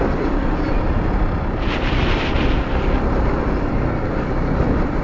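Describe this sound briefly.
A motorcycle running at road speed, with wind rushing on the microphone, steady throughout.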